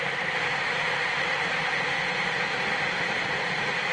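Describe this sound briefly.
Steady, unbroken machine-like hum and hiss heard underwater, with no rhythm or change.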